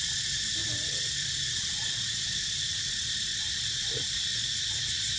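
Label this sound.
insects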